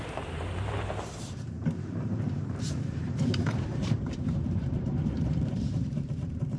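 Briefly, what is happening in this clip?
Infiniti QX80's 5.6-litre V8 working under load, its revs rising and falling as the SUV crawls over rough off-road ground.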